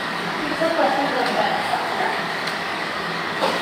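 Indistinct voices of people talking, over a steady hiss of background noise, with one sharp click near the end.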